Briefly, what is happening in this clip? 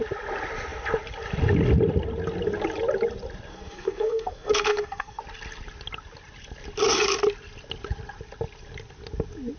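Underwater sound recorded from a small remote-controlled diving robot: water gurgling and sloshing around the housing, with a steady hum from its motors and a few sharp knocks.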